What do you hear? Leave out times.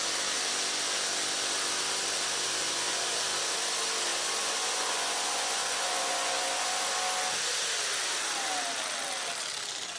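Corded jigsaw fitted with a Bosch carbide-toothed blade cutting through Coosa composite board. It runs with a steady, harsh sound that shifts in pitch a few times as the cut goes on, cutting smoothly but not fast.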